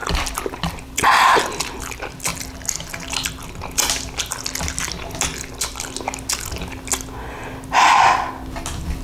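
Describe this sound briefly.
Wooden chopsticks clicking and wet ramen noodles squishing as they are twirled and lifted, with a few short louder wet sounds.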